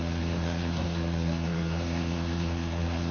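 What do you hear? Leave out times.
Royal Enfield 350cc single-cylinder motorcycle engine idling steadily, running to heat its newly powder-coated exhaust past 400°C so the high-temperature coating cures.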